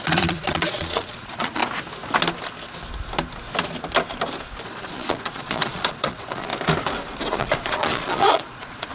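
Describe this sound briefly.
Plastic exhaust hose and adapter being fitted onto the back of a portable air conditioner.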